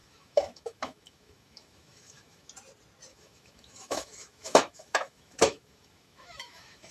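Scattered short clicks and rustles of things being handled at close range, with a cluster of four louder ones between about three and a half and five and a half seconds in and a faint rustle near the end.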